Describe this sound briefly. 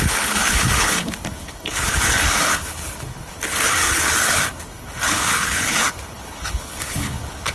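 Knife blade sawing lengthwise through a foam pool noodle.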